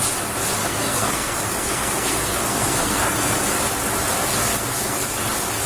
almost distant storm soundscape with rain, São Sebastião da Grama - SP, Brasil - almost distant storm soundscape with rain
This soundscape archive is supported by Projeto Café Gato-Mourisco – an eco-activism project host by Associação Embaúba and sponsors by our coffee brand that’s goals offer free biodiversity audiovisual content.
5 April 2022, 18:46